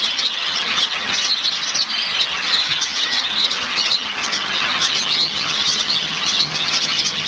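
A flock of small birds chirping constantly, many short high chirps overlapping over a steady hiss; the sound cuts off suddenly near the end.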